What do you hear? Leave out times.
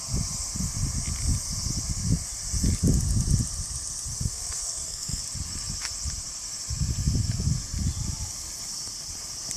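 Wind buffeting the microphone in irregular gusts, over a steady high-pitched insect hiss.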